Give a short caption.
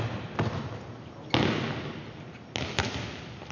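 Volleyballs being served and bouncing on a hardwood gym floor.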